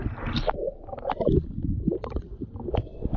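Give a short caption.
Muffled underwater gurgling and bubbling with irregular knocks, heard through an action camera held underwater.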